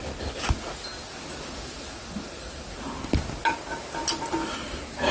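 A few scattered light clicks and taps of handling over a quiet background, with a quicker cluster of clicks near the end.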